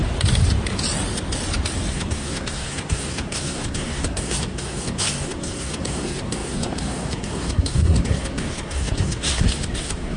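Aerosol spray-paint can spraying paint onto an engine rocker cover in many short hissing squirts, over and over.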